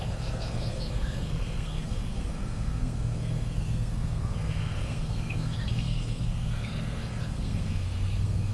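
Birds chirping and calling on and off over a steady low hum, which drops slightly in pitch about seven and a half seconds in.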